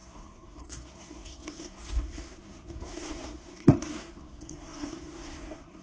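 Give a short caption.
Cardboard box flaps being pulled open and handled, with rustling and crinkling of the cardboard and the loose paper packing inside.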